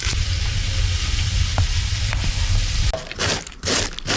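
Pork pieces sizzling as they fry in fat in a metal pot, a steady hiss. About three seconds in it gives way to a few short scraping strokes of a cabbage head being shredded on a hand slicer.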